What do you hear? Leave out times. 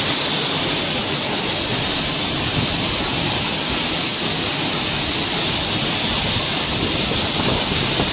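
Steady factory-floor machinery noise around an induction brazing machine: a continuous hiss with a low hum underneath and a few faint knocks.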